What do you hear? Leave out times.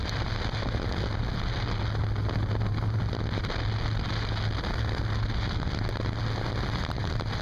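Motorboat running up a river: a steady low engine drone under a continuous hiss of rushing, splashing water and wind.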